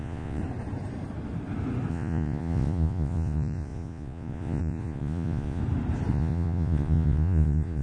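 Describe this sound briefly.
Double-stack intermodal train's well cars rolling past at speed.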